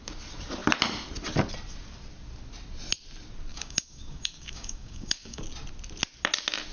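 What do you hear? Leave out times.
Glass cutter scoring sheets of pink glass.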